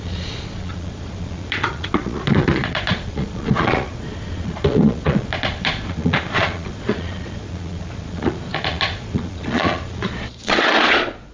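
Hard plastic parts knocking and clicking as a keg liner and its base are handled. Near the end, a rush of gravel is poured into the clear plastic bowl.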